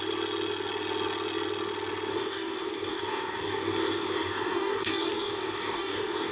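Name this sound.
film projector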